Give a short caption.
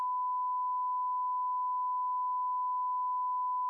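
Steady 1 kHz sine-wave test tone, one pure pitch at constant level.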